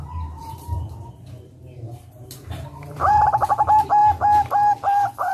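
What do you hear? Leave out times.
Zebra dove (perkutut) singing. A few soft coo notes come first.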